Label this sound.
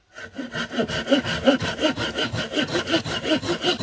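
saw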